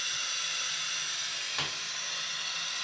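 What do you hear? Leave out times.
Milk tea boiling in a saucepan: a steady hiss.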